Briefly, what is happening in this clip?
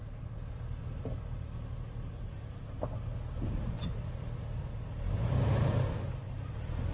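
Off-road Jeep engine running at low revs, swelling louder several times as it is given throttle. A few sharp knocks cut in.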